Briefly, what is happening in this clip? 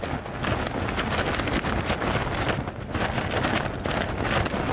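Strong gusting wind battering a backpacking tent, its fabric shaking and flapping, heard from inside with heavy wind rumble on the microphone.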